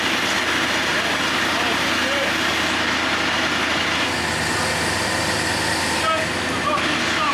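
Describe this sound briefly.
Mobile crane's diesel engine running steadily.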